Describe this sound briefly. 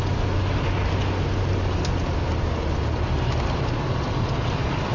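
A car driving along, heard from inside the cabin: a steady low rumble of engine and road noise, with a few faint clicks.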